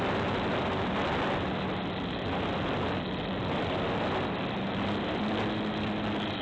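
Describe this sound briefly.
Electric motor and propeller of a foam model aerobatic plane humming, its pitch rising and falling with the throttle, heard through the small onboard camera's microphone.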